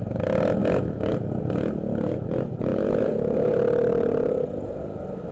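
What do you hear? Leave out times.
Motorcycle engines running in slow stop-and-go traffic, the engine note rising and falling with the throttle.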